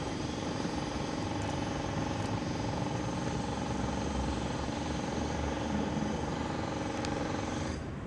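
A steady mechanical hum, like a motor or engine running, with an even droning pitch; it cuts off suddenly about seven and a half seconds in.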